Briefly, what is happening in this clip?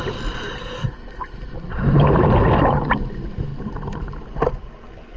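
Scuba diver breathing through a regulator underwater.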